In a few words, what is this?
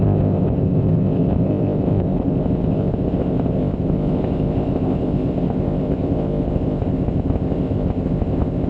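car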